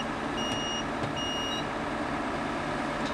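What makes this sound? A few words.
reversing alarm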